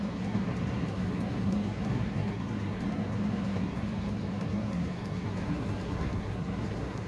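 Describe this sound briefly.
Steady tyre and engine noise inside a car's cabin cruising on a concrete highway, with a low drone.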